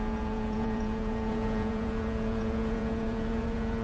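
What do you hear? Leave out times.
Spec Miata race car's four-cylinder engine heard from inside the cockpit. It holds steady at high revs.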